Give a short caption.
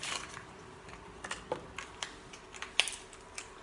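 Hands working a small black handheld object: scattered light clicks and taps with faint rustling, over a faint steady hum.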